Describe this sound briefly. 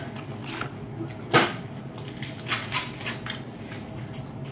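Tableware and lobster shells being handled at a meal: several separate sharp clicks and clinks.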